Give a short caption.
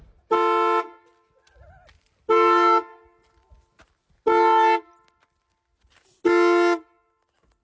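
Car horn honking in a slow, regular pattern.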